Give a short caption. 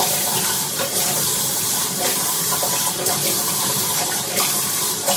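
Water running steadily from a bathroom sink tap, with sponge rubbing and a few light knocks as the faucet and basin are wiped.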